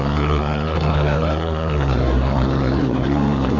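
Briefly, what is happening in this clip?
Dirt bike engine at full throttle off a race start.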